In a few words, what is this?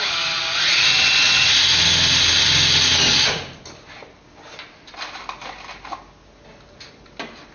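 cordless drill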